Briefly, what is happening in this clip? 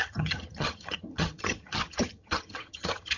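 Close-miked wet chewing, smacking and squelching of spicy braised seafood (haemul-jjim) with bean sprouts and rice, in a dense run of short clicks and small crunches.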